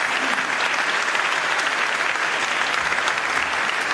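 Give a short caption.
Concert audience applauding.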